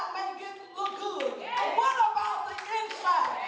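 A woman's voice through a microphone, preaching in a half-sung, chanted delivery with held notes that slide in pitch, over hand-clapping.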